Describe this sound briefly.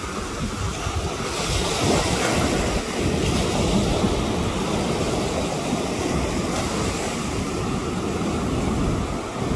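Surf on a sandy beach.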